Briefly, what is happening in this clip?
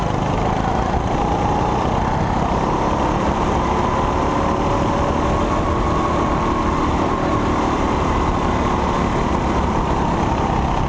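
Rental go-kart's Honda engine running at speed, its pitch rising as the driver accelerates down the straights and falling as he lifts off into the corners, over a steady rushing noise.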